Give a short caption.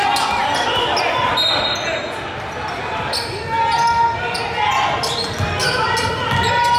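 A basketball bouncing repeatedly on a hardwood gym floor during play, echoing in a large hall, with voices underneath.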